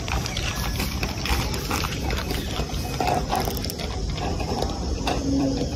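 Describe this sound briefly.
Stray dogs eating from bowls and snuffling close by: scattered small clicks and chewing sounds over a steady low rumble.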